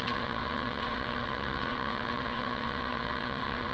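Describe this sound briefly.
Microwave oven running: a steady, unchanging hum with a constant low buzzing tone under a noisy whir.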